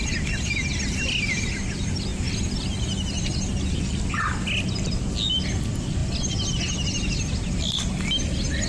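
Small birds chirping, with quick repeated trills, over a steady low rumble of background noise. One sharp click sounds near the end.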